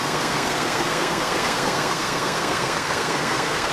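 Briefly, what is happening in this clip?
Steady rush of a canyon stream's water flowing over rocks into a pool.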